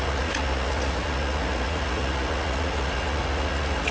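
Steady low hum with faint hiss, and a single faint click about half a second in.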